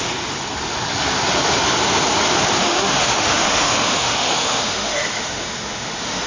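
Sea surf washing up on a sandy beach: a steady rush of breaking waves that swells louder about one and a half seconds in and eases off again.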